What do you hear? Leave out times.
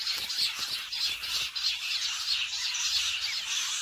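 Jungle bush quail calling.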